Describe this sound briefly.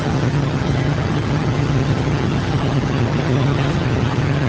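Interior drone of a 2012 New Flyer XD40 city bus under way at cruising speed: its Cummins ISL9 diesel engine running steadily, blended with road and tyre noise.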